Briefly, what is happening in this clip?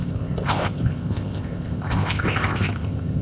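Floodwater splashing and sloshing in a few irregular bursts over a steady low rumble, as a gill net is hauled through a flooded rice field.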